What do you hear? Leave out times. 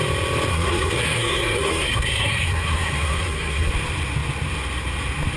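Go-kart engine running at speed, heard from on board the kart, with a steady buzzing note.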